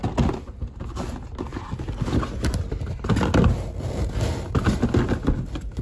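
Small cardboard boxes of LED bulbs being lifted and shuffled inside a cardboard carton: rustling with irregular knocks and taps, the loudest about three and a half seconds in.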